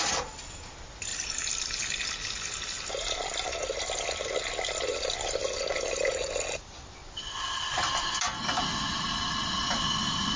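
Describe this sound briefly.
A run of sharp clicks and knocks as camp gear is handled, including the metal windshield flaps of a two-burner portable gas stove being opened.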